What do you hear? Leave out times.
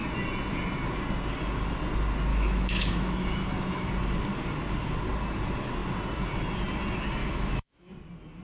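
Steady restaurant room noise with a low hum, broken by a few sharp clicks spread out over the span: cockle shells being pried open by hand at the table.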